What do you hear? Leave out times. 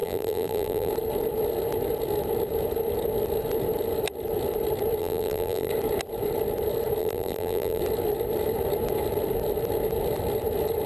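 Steady rush of wind and tyre noise from a road bike ridden at speed, picked up by a handlebar-mounted camera, with a few short clicks from bumps in the road.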